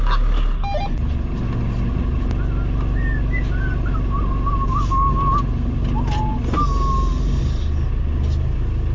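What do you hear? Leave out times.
Telehandler's engine running steadily, heard from inside its cab, as the machine lifts and carries a bulk bag of topsoil.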